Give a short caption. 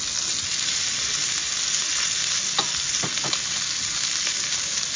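Bone-in rib steak, mushrooms and green capsicum rings sizzling on a hot ribbed grill plate: a steady hiss with small crackles and pops, swelling louder a few times.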